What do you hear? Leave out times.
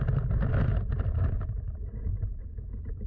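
Hang glider on its wheeled launch cart rolling across grass under scooter tow: a loud, steady rumble with wind noise and a droning tone underneath.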